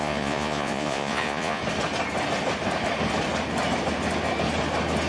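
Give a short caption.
Passenger coaches passing at speed, their wheels clattering steadily over the rails.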